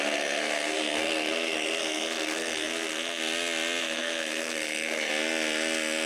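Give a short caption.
Modified garden tractor engine under full load pulling a weight-transfer sled.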